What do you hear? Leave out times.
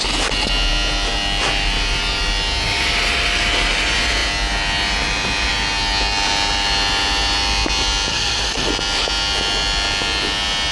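Steady electrical hum and buzz.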